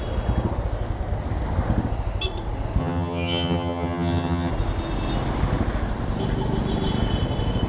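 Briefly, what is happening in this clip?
Motorcycle engine running steadily underneath the rider amid busy street traffic.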